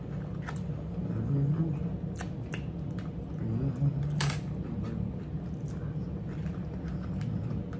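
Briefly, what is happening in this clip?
Two people eating cucumber salad: chewing, with a few short sharp clicks of forks and bites, over a steady low hum.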